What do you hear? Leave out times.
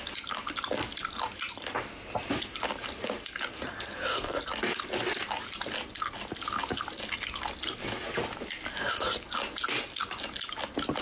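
Close-miked chewing of small raw shellfish, a dense run of quick crunchy clicks and mouth sounds that goes on without a break.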